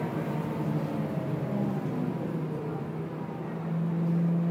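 Scania K230UB bus's diesel engine running under way, heard from inside the passenger cabin: a steady engine hum whose pitch shifts, then settles into a louder, even tone about three and a half seconds in.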